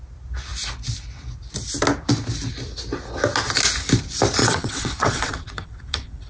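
Washi tape and paper being handled at a desk: an irregular run of sharp clicks and short crackling, tearing rustles, busiest from about one and a half to four and a half seconds in.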